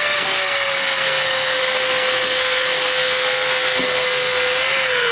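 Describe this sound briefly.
Corded angle grinder running steadily, grinding into the steel door hinge to take off the old hinge pin on a Jeep Cherokee XJ door.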